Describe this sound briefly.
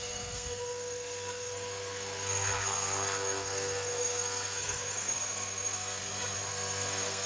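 Blade 330S electric RC helicopter in flight.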